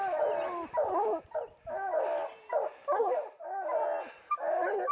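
A pack of hunting hounds baying at the tree: short, pitch-bending bawls from several dogs overlapping one after another with hardly a break, the bay of hounds that have treed a mountain lion.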